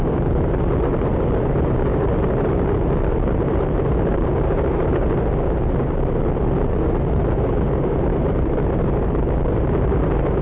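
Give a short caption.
Robinson R44 helicopter in cruise flight heard from inside the cabin: the piston engine and rotors make a loud, steady drone with a low hum that does not change.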